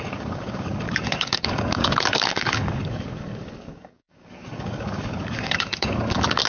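Hard plastic toys cracking and crunching under a car tyre, in two bouts of rapid snapping about four seconds apart, over a low steady rumble. The sound drops out briefly between the bouts.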